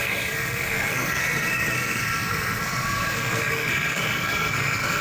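Electric key-duplicating machine running, its motor-driven cutter milling a groove into a metal key blank: a steady whine made of several high tones over a low motor hum.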